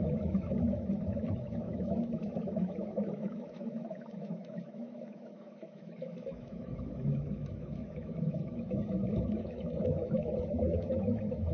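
Low, churning underwater rumble and bubbling from underwater wet welding at a submerged pile. It thins out and drops away for a few seconds near the middle, then comes back.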